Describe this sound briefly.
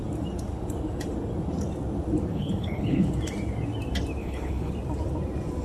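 Small birds chirping in short calls over a steady low outdoor rumble, with a few faint clicks.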